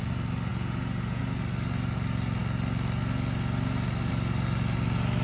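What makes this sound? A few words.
lawn mower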